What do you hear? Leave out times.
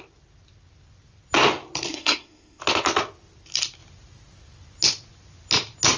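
A sang shikan bird's beak striking and cracking an almond shell against a rock: irregular sharp taps and cracks, sometimes single and sometimes in quick runs of several.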